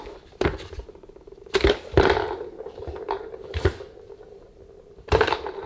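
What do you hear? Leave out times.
Plastic balls rolling around the tracks of a three-tier plastic ball-track cat toy as a cat bats at them, with many irregular knocks and clicks of ball on plastic.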